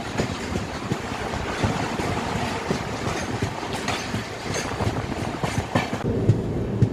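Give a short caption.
LHB passenger coaches of an express train running at speed, the wheels clattering rapidly and irregularly on the rails over a steady rumble and rush of noise.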